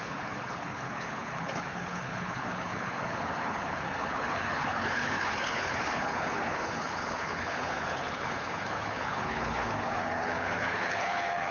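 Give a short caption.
Busy city street traffic: a steady hum with cars passing one after another.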